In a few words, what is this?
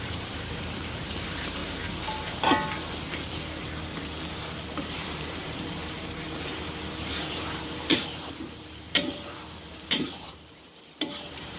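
frying food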